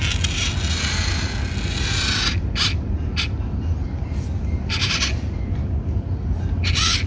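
Blue transforming robot car toy whirring in repeated bursts as its motor and gears fold it between car and robot form: a long whir at the start, two short ones, then two more, over a steady low hum.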